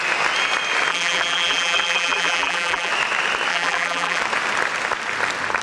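Large concert audience applauding, dense clapping that fades away near the end.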